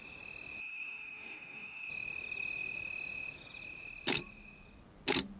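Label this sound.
crickets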